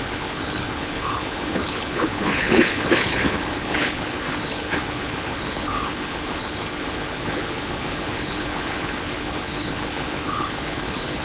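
A night insect chirping in short high notes about once a second. About two and a half seconds in, a couple of seconds of water splashing from an elephant's trunk at a concrete trough.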